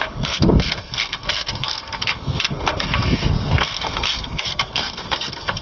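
Hand ratchet with a 13 mm socket clicking in quick irregular runs as its pawl ratchets back between turns, loosening the strut tower bar bolts.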